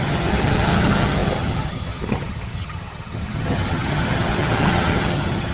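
A container truck's diesel engine revs up and eases off twice while the truck is stuck axle-deep in mud, straining to drive out. A faint high whistle rises and falls with each rev, over a steady low rumble.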